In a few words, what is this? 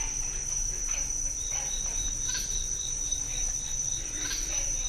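crickets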